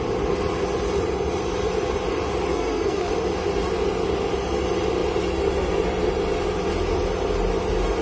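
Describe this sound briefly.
High-speed electric milling spindle on a KUKA KR210 robot arm running and cutting into a block: a steady high whine over a broad rushing cutting noise.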